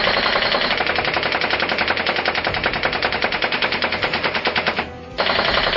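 C-TAC CT36C electric airsoft rifle firing on full auto: a long burst of rapid, evenly spaced shots that stops about five seconds in, then a second short burst near the end.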